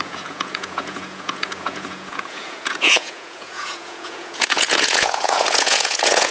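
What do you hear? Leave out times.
A crinkly packet of tea being handled and opened, with long stretches of rustling and crackling.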